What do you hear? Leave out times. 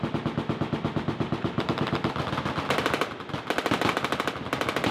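Full-auto machine-gun fire, several guns going in long overlapping bursts.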